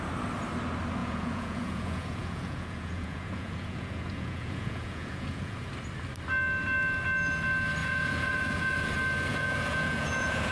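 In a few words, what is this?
crossing bell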